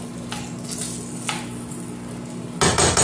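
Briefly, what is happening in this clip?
Plastic spoon and spatula stirring sauce-coated chicken nuggets in a nonstick pan, with soft scrapes and clicks over the light sizzle of the barbecue sauce simmering and thickening.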